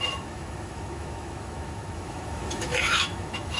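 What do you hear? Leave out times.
A kitchen utensil scraping and stirring against cookware in several irregular strokes.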